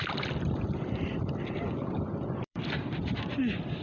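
Shallow seawater sloshing and splashing around someone wading and groping by hand for shellfish, with a sharp splash just after the start. The sound cuts out for an instant near the end.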